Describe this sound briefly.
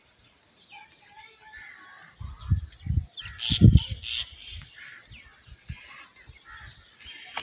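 Outdoor ambience: gusts of wind rumbling on the microphone in uneven bursts.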